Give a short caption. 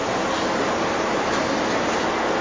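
Sawmill machinery running: a circular saw and log conveyors make a steady, noisy rush.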